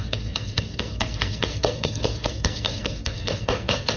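Hands squeezing and patting moist minced chicken and chana dal kabab mixture into patties: a run of quick slaps, about four or five a second, getting louder near the end.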